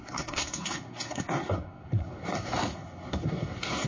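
Small metal hand tools, wrenches and a spark plug wrench, clinking and rattling as they are handled in a tool pouch, with a string of sharp clicks, the loudest about one and a half seconds in.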